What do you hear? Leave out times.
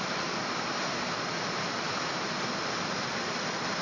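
Steady rushing noise inside a Boeing 747-400 cockpit in flight: airflow around the nose and the cockpit air conditioning, with a faint high steady whine.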